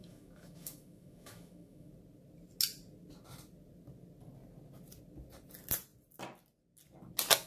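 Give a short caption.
Small cardboard product box being handled and opened on a wooden table: scattered taps and clicks.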